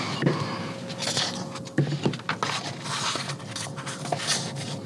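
Pencil marking a book page through the slots of a ruler: short scratches and light clicks of pencil and ruler, with soft paper handling between them.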